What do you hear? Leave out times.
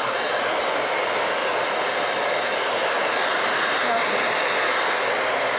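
Handheld hair dryer blowing steadily while drying a cat's coat.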